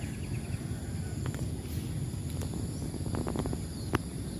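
Outdoor ambience by a flooded river: a steady low rumble under a thin, steady high hiss, with a short, quick run of bird chirps about three and a half seconds in and a single click just after.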